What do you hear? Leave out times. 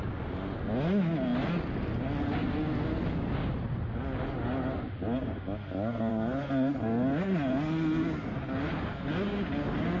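Motocross bike engine ridden hard, its pitch rising and falling over and over as the throttle is opened and closed.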